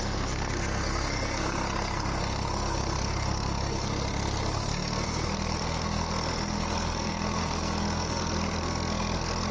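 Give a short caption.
Massey Ferguson 65 tractor's four-cylinder engine running steadily while pulling a plough, heard from the driver's seat close to the exhaust stack.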